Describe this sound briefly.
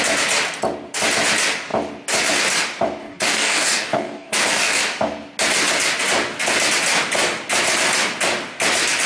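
Percussion ensemble playing on a row of galvanized metal trash cans. It opens with spaced, accented hits separated by short gaps.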